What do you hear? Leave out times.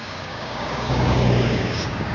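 Heavy trucks and a car driving past one after another, each pass swelling and fading away.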